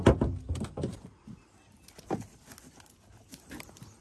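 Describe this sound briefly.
Irregular knocks, clatter and light splashing as a fish is brought into a boat and handled.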